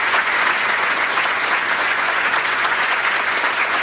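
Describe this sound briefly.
Standing ovation: a large audience clapping loudly and steadily, a dense wash of applause that never lets up.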